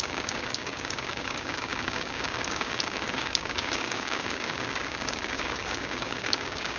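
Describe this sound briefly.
Rain falling steadily on a wet wooden deck: a constant hiss with frequent sharp ticks of single drops hitting the boards and the standing water on them.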